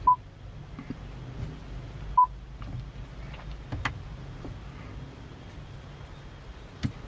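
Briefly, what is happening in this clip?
Mahindra XUV300 touchscreen infotainment unit giving three short single-pitch key-press beeps as its buttons and screen are pressed, with a few faint clicks between them.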